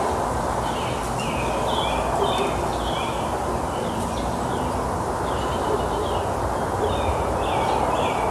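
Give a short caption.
Outdoor ambience: clusters of rapid, high chirping calls from small animals repeating throughout, over a steady low background noise.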